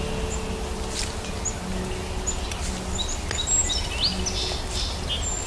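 Outdoor winter forest ambience: a steady low rumble with scattered short, high bird chirps and a single sharp click about three and a half seconds in.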